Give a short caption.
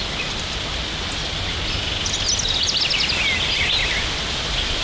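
Outdoor ambience of small songbirds chirping and trilling in short, scattered phrases.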